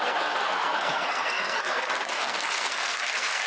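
Studio audience applauding and laughing, a steady wash of clapping that holds at one level.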